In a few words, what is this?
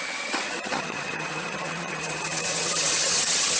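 vacuum cleaner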